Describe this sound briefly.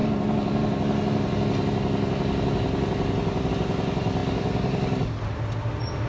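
Heavy truck heard from inside its cab.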